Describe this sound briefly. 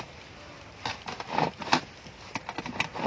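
Scattered knocks and snaps with rustling between them.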